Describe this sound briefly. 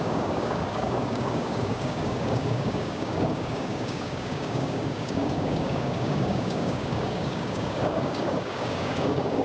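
Thunderstorm: heavy rain pouring down steadily, with rumbling thunder.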